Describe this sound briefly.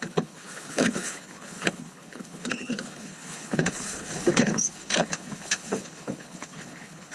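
Footsteps crunching and rustling through dry brush and grass at an uneven walking pace.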